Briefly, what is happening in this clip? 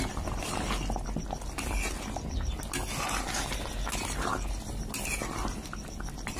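Paneer curry simmering and bubbling in an aluminium kadhai, with a ladle stirring and clinking sharply against the pan a few times.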